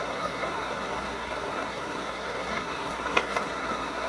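Gas camp stove burner running with a steady hiss, turned down so that it is much less loud. One short click about three and a half seconds in.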